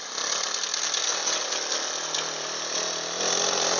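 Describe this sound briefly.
Engine of a Leshy 2x2 all-wheel-drive motorcycle running as it is ridden, its pitch rising and falling with the throttle.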